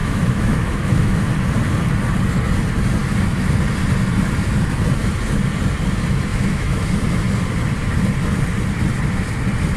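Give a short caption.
A car travelling fast, at about 120 km/h, heard from inside the cabin. The engine and road noise make a steady low rumble that holds level throughout.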